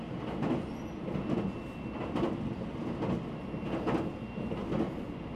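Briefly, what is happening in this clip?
Running noise inside a JR 683-series electric limited-express train at speed.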